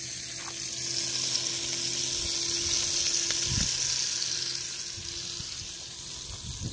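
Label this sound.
frying food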